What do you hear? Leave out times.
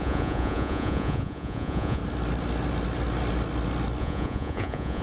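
1995 JCB 214S backhoe loader's diesel engine running steadily with a constant hum while the backhoe arm is worked.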